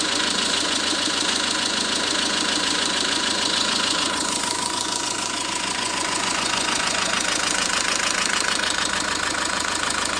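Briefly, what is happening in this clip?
Renault 1.9 dCi four-cylinder turbodiesel engine running steadily, with a thin high whine through much of it. This is the engine noise that the owner says began after switching the engine oil from Elf to Shell.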